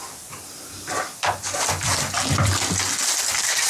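Thin frosted plastic sleeve crinkling and rustling as a power bank is pulled out of it, starting about a second in, with irregular sharp crackles.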